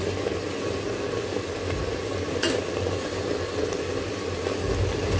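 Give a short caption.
Chicken pieces in masala paste sizzling steadily as they fry in oil in a pot.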